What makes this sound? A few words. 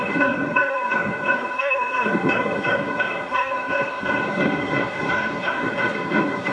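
train horn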